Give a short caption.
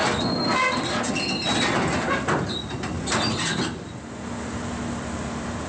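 Caterpillar 320D excavator's diesel engine running steadily as the machine moves onto a lowbed trailer.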